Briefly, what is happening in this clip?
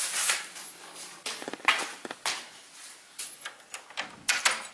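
Irregular knocks, clicks and rustles of someone moving across tiled floors with a hand-held camera.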